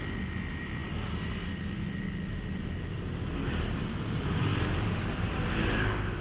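Road traffic on a flyover. An intercity coach drives past close by, and its engine and tyre noise swell to a peak from about three and a half to six seconds in, over the running of motorcycles and cars.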